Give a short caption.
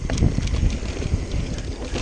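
Wind buffeting the camera microphone on a mountain bike riding fast downhill on a dirt trail, with the bike's rattles and clicks over bumps throughout.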